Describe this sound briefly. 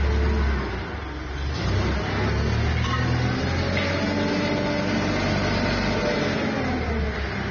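2-ton diesel forklift engine running under load as the truck manoeuvres and works its hydraulic paper-roll clamp.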